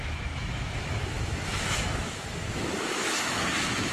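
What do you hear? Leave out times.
Boeing 747-400 freighter's four jet engines as it lands and rolls out close by.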